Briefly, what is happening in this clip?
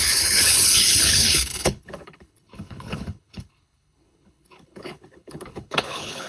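Glass cutter scoring clear sheet glass along a strip-cutting guide.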